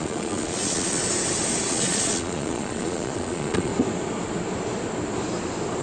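Aerosol can of brake parts cleaner spraying solvent onto revolver parts: a steady hiss for about two seconds, then a light knock about four seconds in.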